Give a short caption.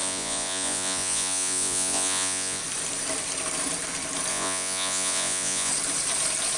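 Model electric locomotive (World Kougei 16-gauge model of the Ueda Kotsu ED25) running on its track: the motor and gears give a steady whine, with occasional clicks from the wheels.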